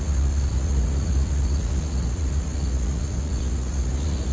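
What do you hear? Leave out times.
Crickets chirring steadily over a low outdoor rumble.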